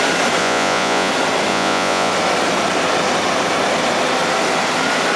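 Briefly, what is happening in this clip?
Diesel engines of a Volvo EC240C crawler excavator and a Caterpillar wheel loader running steadily, with hydraulic whine, as the excavator loads earth into the loader's bucket.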